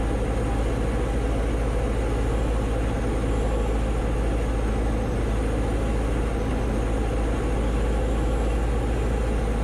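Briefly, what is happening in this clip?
Diamond DA-20's piston engine and propeller running steadily, a loud drone heard from inside the cockpit, on descent for landing.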